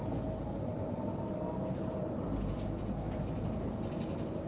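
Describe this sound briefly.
Ride noise inside a 2008 Mercedes-Benz O530G Citaro facelift articulated bus under way: a steady low drivetrain and road rumble with whining tones that slowly rise and fall in pitch, and scattered light rattles.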